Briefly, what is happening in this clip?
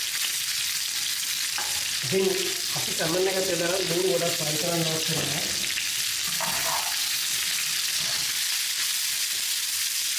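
Sliced red onions, curry leaves and garlic frying in hot oil in a pan, a steady sizzle, while a spatula stirs and scrapes them about.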